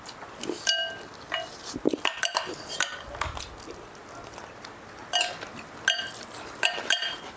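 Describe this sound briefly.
Close-up eating sounds of people chewing chicken and rice by hand: irregular smacks, small crunches and clicks, with a few brief pings of tableware.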